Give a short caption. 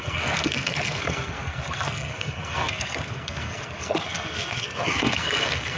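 Rowboat being rowed.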